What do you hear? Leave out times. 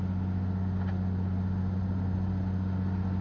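Heavy diesel engine of earthmoving machinery running steadily.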